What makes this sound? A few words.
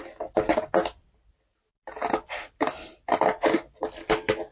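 scissors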